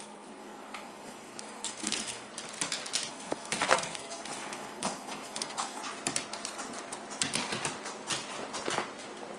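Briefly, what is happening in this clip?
Irregular clicking and tapping of a Yorkshire terrier's claws on a hardwood floor as it scuffles with a plush toy.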